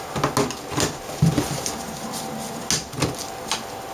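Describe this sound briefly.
Irregular clicks and light knocks of a thin sheet-metal LCD frame being fitted back around the panel, metal tapping against metal as it is handled.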